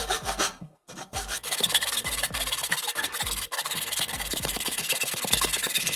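Pull saw cutting through a thin strip of beading wood with quick back-and-forth strokes, pausing briefly about a second in.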